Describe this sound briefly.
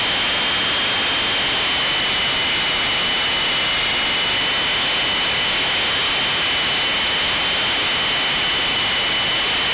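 The electric motors and coaxial rotors of an E-sky Big Lama RC helicopter in flight, heard loud and close from a camera mounted on the helicopter. Two high, steady whines sit over a dense rushing noise of the blades.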